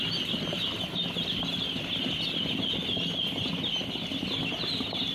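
A large flock of ducklings peeping together in a dense, high-pitched, continuous chorus.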